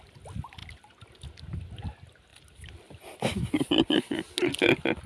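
Water lapping and slapping against the hull of a small fishing boat, with light knocks of handling; about three seconds in, a louder run of quick slaps starts.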